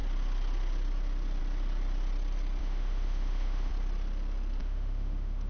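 Heavy rush and buffeting of air from the cab's heater/AC blower on its highest fan speed, blowing against the microphone over a steady engine idle. The rush eases near the end.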